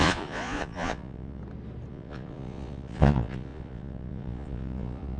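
Milwaukee cordless drill/driver whirring in two short bursts as it backs Torx screws out of a plastic starter cover, then a single clunk about two and a half seconds in, over a steady low hum.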